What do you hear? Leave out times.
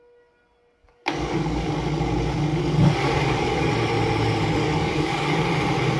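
A spoon knocks and scrapes as soft boiled tomatoes drop into a glass blender jar, with many short clicks and knocks.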